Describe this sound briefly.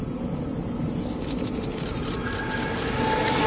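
Rhaetian Railway electric multiple unit passing close by.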